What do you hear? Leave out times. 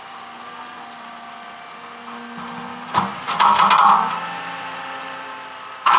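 Tow chain and hook clanking against the metal deck of a flatbed tow truck.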